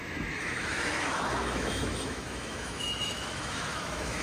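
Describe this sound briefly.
Road traffic going by: engine and tyre noise swells as vehicles pass.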